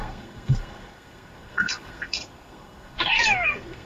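A cat meows once near the end, a short call that falls in pitch, after a few faint clicks.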